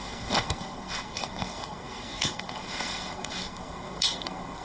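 Three short, sharp clicks as a Canon DSLR and its lens are handled, spaced a little under two seconds apart, the last two the loudest.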